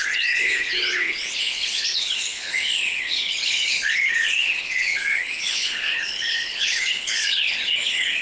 Crossroads, The Common, Cranleigh, UK - morning birdsong mid/side
Early morning birdsong in Cranleigh Surrey. Rode NT2 fig 8 Side and Rode NT1 mid recorded to macbook